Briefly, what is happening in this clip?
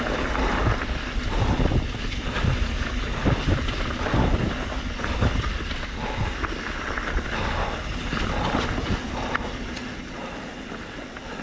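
Trek Slash 7 mountain bike riding fast down rough singletrack: a steady rush of wind on the GoPro microphone under the rumble of tyres on dirt and rock, with frequent knocks and rattles from the bike.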